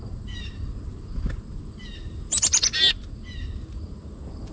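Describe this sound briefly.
Small songbirds calling around a feeder: repeated short, high chirps and paired notes.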